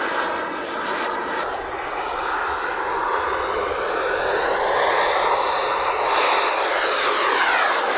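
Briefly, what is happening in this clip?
Turbine engines of a large radio-controlled Me 262 scale jet model in flight, a steady jet whine and rush.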